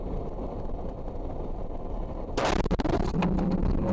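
Vehicle crash heard from inside the cab: steady low road and engine rumble while driving over a snowy road, then a sudden loud impact about two and a half seconds in, followed by rattling and a held pitched tone.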